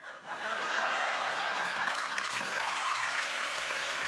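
Studio audience applauding, swelling up within the first second and then holding steady.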